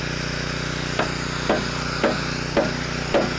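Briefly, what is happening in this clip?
Arc welding on a steel I-beam anchor: the arc crackles and sizzles in two long runs.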